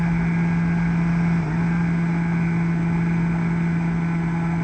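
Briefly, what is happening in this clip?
A Bixler v1.1 model plane's electric pusher motor and propeller run at a steady pitch in cruising flight, heard through the camera in the plane's nose, with air rushing over the airframe.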